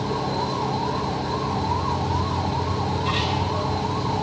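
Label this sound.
siren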